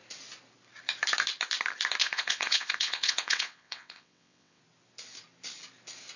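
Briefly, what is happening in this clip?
Aerosol can of Krylon quick-dry spray paint in use.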